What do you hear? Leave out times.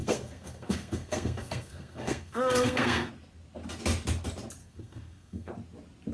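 Scattered knocks, clicks and clatters of a footlocker being opened and rummaged through.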